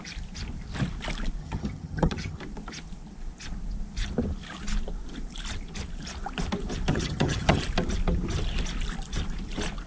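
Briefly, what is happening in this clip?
Overhead fishing reel being worked on a kayak, with sea water washing against the hull.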